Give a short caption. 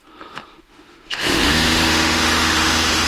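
A handheld electric power tool run in three bursts. Each run spins up quickly to a steady pitch, holds it, and cuts off. Faint scrapes and knocks fill the pauses between runs.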